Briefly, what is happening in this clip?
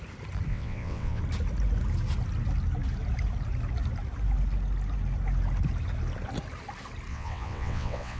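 Shallow spring-fed stream trickling over sand and pebbles in a steady wash, with a low rumble underneath and a few footsteps on wet gravel.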